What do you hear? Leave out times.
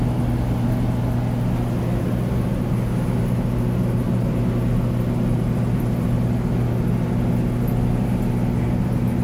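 Aquarium pump humming steadily with a low, even buzz, over a soft hiss of bubbling water from the tank's aeration.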